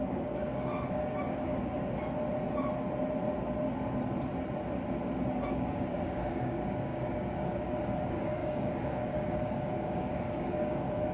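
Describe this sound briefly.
Sydney Trains Waratah A set running, heard inside the carriage: the whine of its Hitachi IGBT-VVVF traction inverter and motors over a steady rumble of wheels on rail.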